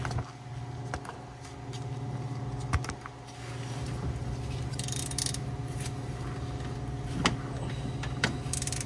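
A ratchet and socket handled on a car's transmission drain plug: a few scattered metallic clicks and clinks and two brief scraping sounds over a steady low hum.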